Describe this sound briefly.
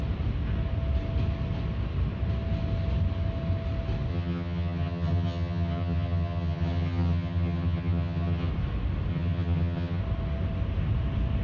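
R160 subway train running at speed on express track, heard from inside the car: a continuous heavy rumble with scattered clicks from the wheels over rail joints. A steady mid-pitched tone comes and goes several times through the run.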